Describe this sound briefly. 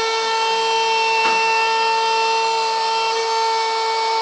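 Shapeoko CNC router's spindle whining steadily as a 6 mm single-flute end mill cuts aluminium plate, taking a half-millimetre depth of cut.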